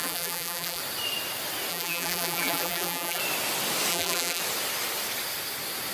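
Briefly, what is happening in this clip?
Sea surf breaking and washing up a sandy beach: a steady rushing that swells and eases with the waves. A few faint short high chirps come through now and then.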